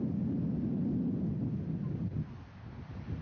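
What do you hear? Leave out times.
Wind buffeting the camcorder's microphone.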